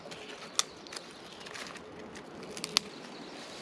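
Dry twigs and dead branches rustling and snapping as they are gathered and broken by hand, with sharp cracks a little under a second in and again about three seconds in.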